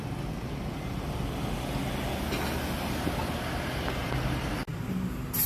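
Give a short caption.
Small motor scooters passing by in street traffic, their engines running with a steady low hum.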